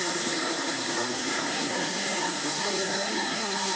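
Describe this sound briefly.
Indistinct chatter of many voices in a large, echoing hall, with no one voice standing out. A faint steady high tone runs underneath.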